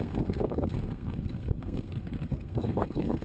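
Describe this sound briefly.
Mountain bike and its mounted camera jolting over a rough, stony dirt trail: dense, irregular clattering and knocking over a steady low rumble.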